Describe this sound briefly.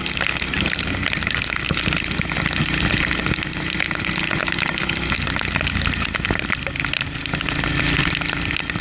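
Raindrops striking the camera housing in a dense, rapid clicking, with the Ducati Hypermotard's V-twin engine running faintly underneath, its pitch rising and falling with the throttle through the bends.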